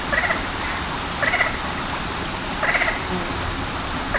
the river has hardly any water in summer. You can hear a distant waterfall, flies and one (or several?) frogs. recorded with Roland R-05